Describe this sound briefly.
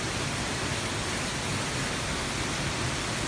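Waterfall heard from close up, water falling down a rock face onto boulders: a steady, unbroken rush.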